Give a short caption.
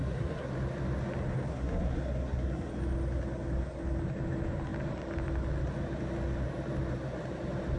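Western Star 4800 truck's diesel engine and road noise heard from inside the cab while cruising at highway speed: a steady low drone with a steady higher tone above it.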